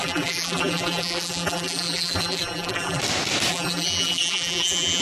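Basketball game play in a gym: a ball bouncing on the court and short high squeaks of sneakers, the squeaks mostly from about three and a half seconds in, over a steady murmur of the crowd.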